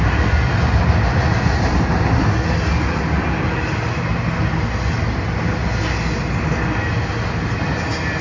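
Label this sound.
freight train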